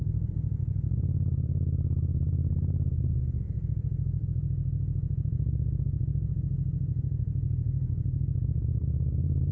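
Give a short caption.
Yamaha MT-07 (FZ-07) 689 cc parallel-twin engine running at low revs in slow stop-and-go traffic, the revs rising and falling a little.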